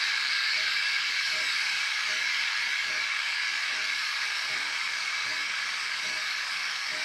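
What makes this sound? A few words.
steam locomotive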